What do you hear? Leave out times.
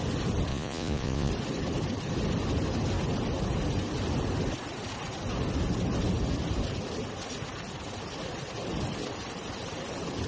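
Freight train running through floodwater over the tracks: a steady rush of churned water and spray, mixed with heavy rain.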